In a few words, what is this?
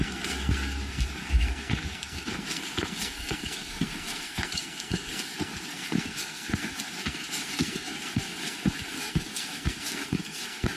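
footsteps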